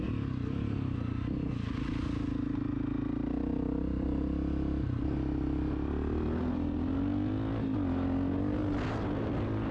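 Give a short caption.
Honda CRF250F's single-cylinder four-stroke engine under riding load, its pitch rising and falling over and over as the rider works the throttle and shifts through the gears.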